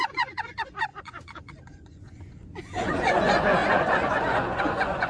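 Women laughing in a car's back seat: a run of quick giggles, then from about three seconds in several of them laughing together more loudly, over the low rumble of the moving car.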